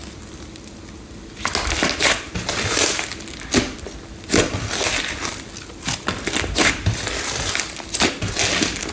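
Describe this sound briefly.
Hands squishing, stretching and folding a large mass of slime with small beads mixed in, giving irregular sticky crackles and pops.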